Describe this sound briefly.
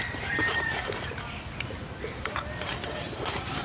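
Hens clucking with short calls, over the scraping and chopping of a tilapia against a large blade: scattered sharp clicks of the blade on scales and bone.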